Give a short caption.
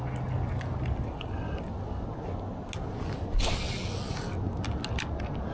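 Steady low outdoor background hum.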